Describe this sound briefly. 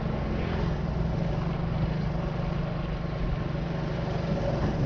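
Small motorbike engine running steadily while riding, heard close up from the handlebars, over wind and road noise.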